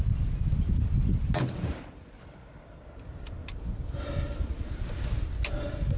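A single deer-rifle shot about a second in: one sharp, very loud crack with a short tail, over low rumbling handling noise. The sound drops away for about a second right after the shot.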